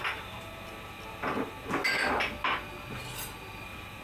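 Kitchen utensils and glassware being handled on a countertop: two quick clinks at the start, a small cluster of clinks and knocks about two seconds in, and one more sharp knock shortly after.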